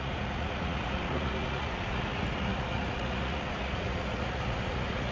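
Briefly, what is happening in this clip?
Diesel engines of a heavy wrecker and a Volvo semi tractor running steadily under load during a winch-out, as the tractor is pulled and lifted back over a curb, with wind rushing on the microphone.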